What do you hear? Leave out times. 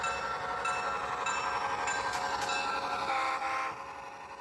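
Diesel locomotive horn held in one long chord.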